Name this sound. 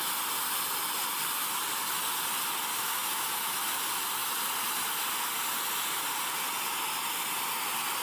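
gas torch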